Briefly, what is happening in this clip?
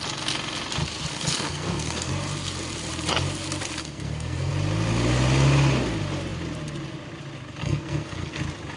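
Off-road 4x4's engine idling steadily, with a couple of sharp knocks.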